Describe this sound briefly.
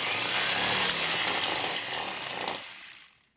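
Allis-Chalmers WD45 field-wound DC starter motor spinning free on the bench, powered from a battery charger.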